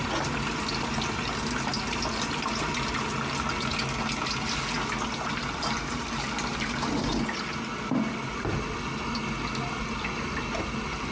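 Kitchen tap running steadily, its stream splashing onto two cabbages and filling a stainless steel bowl. A few short knocks sound about two thirds of the way in.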